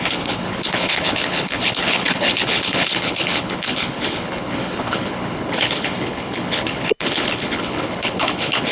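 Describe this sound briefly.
Scissors cutting through folded coloured paper: a fast run of short snips, a brief lull.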